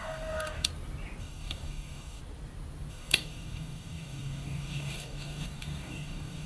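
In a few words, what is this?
rooster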